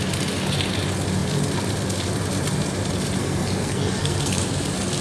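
Beaten egg and chopped winged beans frying in hot oil in a pan, a steady sizzle as the omelette sets on the bottom.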